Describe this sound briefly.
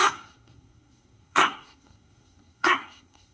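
Chihuahua barking.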